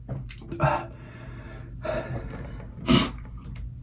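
A man's heavy breathing from the burn of an extremely hot Carolina Reaper chili chip, with two louder gasping breaths, one about a second in and one near the end.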